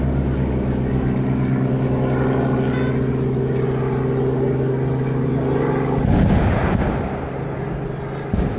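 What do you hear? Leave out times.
A motor vehicle engine running steadily.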